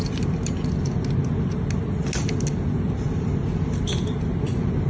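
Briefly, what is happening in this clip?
Sharp clicks and taps of a small tool and hard plastic parts as a plastic robot figure's leg shell is pried and worked by hand, scattered through.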